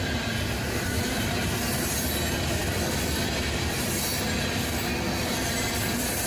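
Freight train of tank cars rolling past at close range: a steady heavy rumble of wheels on rail, with a thin high wheel squeal mid-way through.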